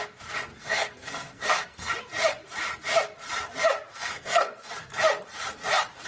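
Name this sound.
hand saw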